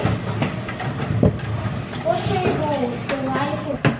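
Kitchen handling noise with scattered knocks, the sharpest about one and a half seconds in. A voice speaks quietly in the second half.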